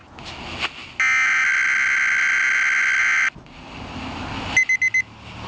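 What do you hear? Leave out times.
Oregon Scientific WR-602 portable weather radio sounding Weather Radio Canada's monthly alert test: two long, loud, steady alert tones.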